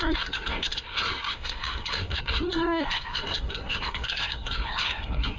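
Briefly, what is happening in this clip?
A flock of helmeted guineafowl calling while feeding.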